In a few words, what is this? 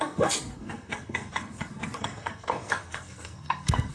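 human voice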